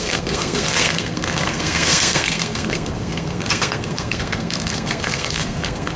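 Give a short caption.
Clear plastic packaging crinkling and a cloth bag rustling as they are handled.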